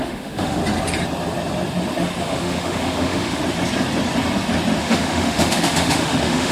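Small electric motor of an H0m metre-gauge model tram humming steadily as the tram runs along the track, starting under half a second in, with a few light clicks of its wheels over the track, about half a second in and again between four and a half and five and a half seconds in.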